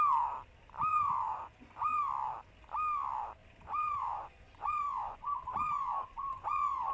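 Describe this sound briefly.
Zebra dove (perkutut) cooing close by: a run of quick short notes.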